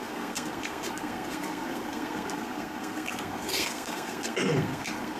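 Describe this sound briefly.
Eating sounds from a person eating rice and curry by hand off a steel plate: fingers squishing food against the plate, chewing and small mouth clicks.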